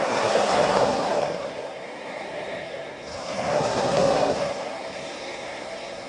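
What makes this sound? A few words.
ocean waves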